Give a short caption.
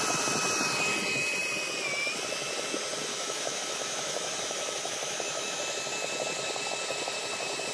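An 18-volt cordless drill driving a homemade boat propeller, its motor whining steadily under load, over the rushing noise of churned water.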